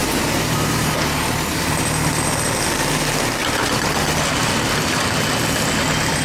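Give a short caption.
A heavy vehicle's engine running steadily.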